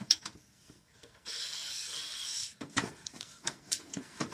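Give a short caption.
Clicks and knocks of sheet-steel computer chassis parts and a circuit board being handled and pushed back into place.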